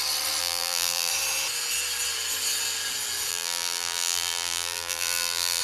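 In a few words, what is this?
power tool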